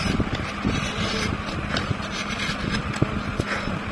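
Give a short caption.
Steady low rumble with a faint hum, over which a hand chisel makes occasional short scraping cuts as it carves a groove in wood.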